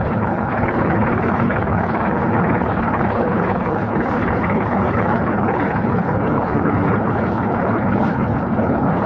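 Crawler tractor's diesel engine running under load while pushing earth: a steady, continuous low rumble.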